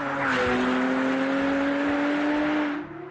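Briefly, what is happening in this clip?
Porsche 991.2 Turbo's twin-turbo flat-six, breathing through a Kline aftermarket exhaust, accelerating hard under full throttle. The engine note climbs.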